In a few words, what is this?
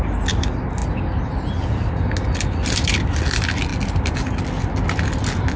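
phone handling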